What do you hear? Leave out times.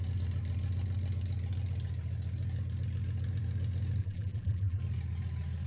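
Honda Gold Wing engine, mounted bare in a trike frame, idling steadily on its first start after disassembly.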